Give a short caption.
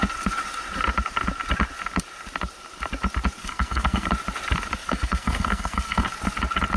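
Mountain bike rattling and knocking as it rides fast down a rough dirt trail, with a steady high whine running underneath.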